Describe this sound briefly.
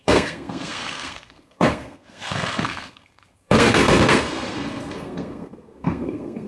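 Aerial firework shells bursting.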